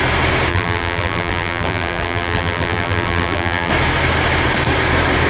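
Class 143 Pacer diesel multiple unit standing with its underfloor diesel engine idling: a steady low rumble that does not change.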